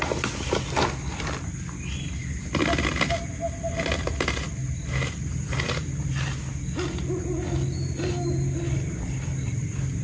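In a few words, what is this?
snack packet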